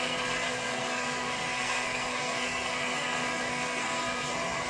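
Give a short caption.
Electric heat gun running steadily with a whirring hum, blowing hot air into a liquid-nitrogen CPU cooling pot to warm it back up from deep cold. Its tone shifts slightly a few times.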